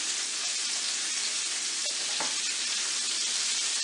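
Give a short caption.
Ground-beef hamburger patties sizzling steadily in a grill pan over a gas burner on high heat, with a few light clicks of the spatula against the pan as they are turned.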